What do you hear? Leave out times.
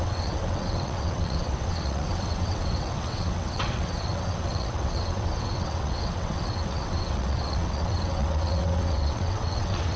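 Insects chirping in a steady, evenly repeating pulse.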